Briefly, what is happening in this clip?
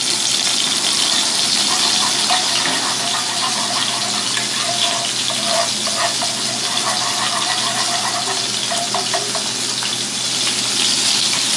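Golden pomfret fillets frying in hot oil in a cast-iron pan, a steady sizzling hiss throughout.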